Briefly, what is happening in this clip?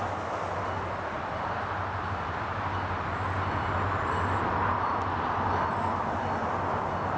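Two EMD SD40-3 diesel-electric locomotives, each with a turbocharged 16-cylinder EMD 645 engine, running as they approach slowly on the main line. The sound is a loud, steady engine rumble with no change in pitch.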